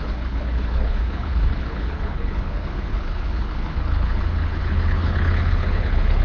Standing by river bridge opposite car park
Newton Abbot, Devon, UK